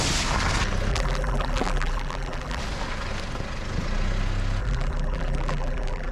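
Mitsubishi L200 pickup driving off-road, its engine running at a steady low drone, with wind noise on the microphone.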